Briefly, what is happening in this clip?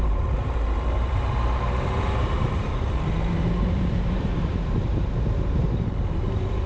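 Car driving: engine running over a heavy low road rumble.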